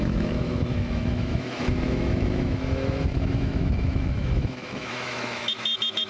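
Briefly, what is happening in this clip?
Yamaha MT-09 SP's three-cylinder engine heard from the rider's seat, accelerating repeatedly through the gears with rising pitch, the throttle shut off sharply for corners several times.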